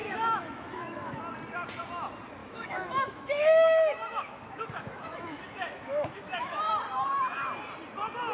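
Several voices shouting and calling across a youth football pitch during play, overlapping one another, with one loud drawn-out shout about three and a half seconds in.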